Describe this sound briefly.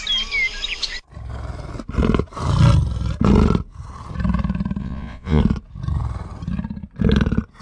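Grey crowned cranes honking.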